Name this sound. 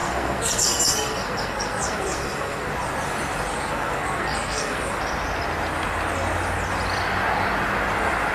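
birds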